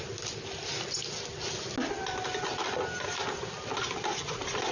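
Plastic toys clicking and clattering on a hard tiled floor as they are handled: a string of irregular light knocks.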